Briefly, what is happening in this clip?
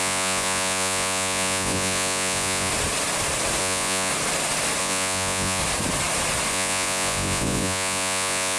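Floodwater rushing steadily over a road's edge, with a few low gusts of wind on the microphone.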